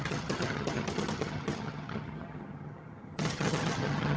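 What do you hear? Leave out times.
Aerial fireworks exploding.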